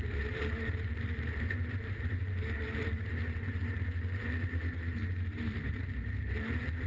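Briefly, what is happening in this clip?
Streetstock race car's engine heard from inside the cockpit, running hard on a dirt oval, its revs rising and falling over and over as the car goes through the corners and down the straights, over constant road and wind noise.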